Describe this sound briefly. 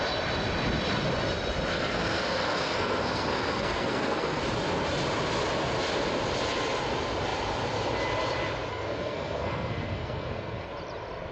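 Boeing 747-400's four jet engines on final approach: a steady jet rumble with a high fan whine, growing louder as the jumbo jet comes close.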